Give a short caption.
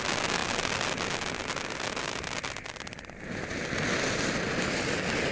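Two Fun Pyramid volcano fountains (small ground fountains) spraying sparks with a continuous hissing, crackling rush.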